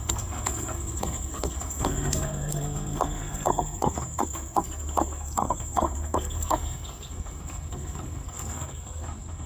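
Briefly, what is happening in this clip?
Stone pestle pounding dried shrimp in a stone mortar.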